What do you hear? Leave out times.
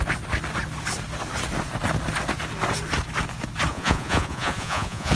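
Bedding rustling and scratching as a small dog wriggles and rolls on a bed sheet while being rubbed by hand.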